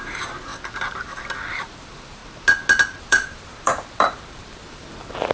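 Spoon stirring coffee in a ceramic mug, scraping and clinking against the inside for about two seconds, then about six sharp ringing taps against the mug in quick succession. A short rustle near the end.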